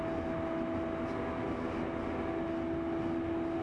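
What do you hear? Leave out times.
JR E231 series electric commuter train running at a steady speed, heard inside a motor car's passenger cabin. The rumble of wheels on rail carries a steady hum from the drive underneath the car.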